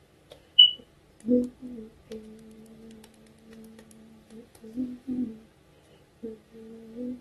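A person humming faintly: a wordless tune in long held notes and short phrases. A single short high-pitched chirp comes about half a second in.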